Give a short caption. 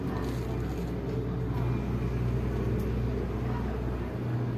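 Kitten purring while being stroked: a low steady rumble that swells and eases in waves.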